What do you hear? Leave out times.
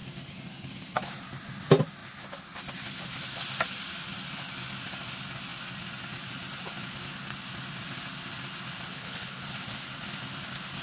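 Wooden spoon stirring and scraping thick spice paste in a stainless steel pan, with many light clicks against the metal.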